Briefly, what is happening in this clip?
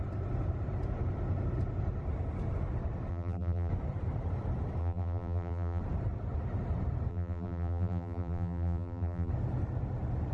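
Semi-truck on the move: steady engine and road noise, strongest in the low range, unchanging throughout.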